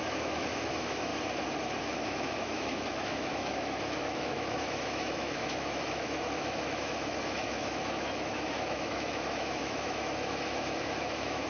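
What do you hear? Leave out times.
Tractor-driven Farmer's paddy thresher running steadily, the tractor engine humming under the noise of the spinning threshing drum as rice straw is fed through.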